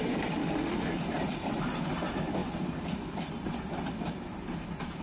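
Wheels of a passenger train of PT INKA coaches clicking over rail joints with a steady rumble, fading as the last coach rolls away.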